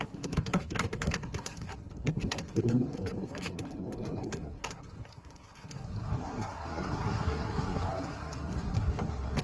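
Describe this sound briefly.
A fishing boat's motor running steadily at sea, with many sharp knocks and clatter over it.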